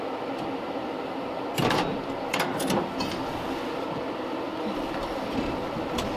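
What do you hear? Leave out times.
DC TIG welder arc buzzing steadily as a pedal bracket is welded.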